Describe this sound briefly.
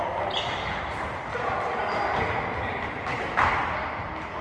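Soccer balls being kicked and bouncing.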